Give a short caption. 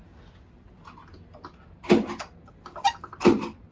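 Metal lock hardware clicking and knocking as Simplex lock trim parts are handled and fitted to a door by hand.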